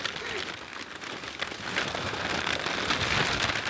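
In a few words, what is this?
wrapping paper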